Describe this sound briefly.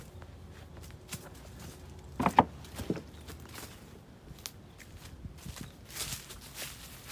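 Footsteps crunching through dry leaves and brush while walking.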